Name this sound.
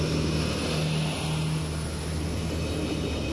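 diesel train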